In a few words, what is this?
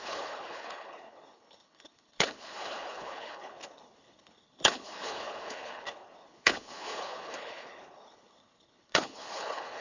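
pistol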